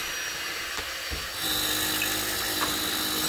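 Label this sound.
screwdriver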